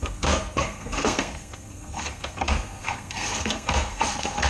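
Potato being pushed across a plastic mandoline slicer's blade: a series of sharp scraping strokes and knocks, irregularly spaced, as slices are cut. The sound cuts off suddenly near the end.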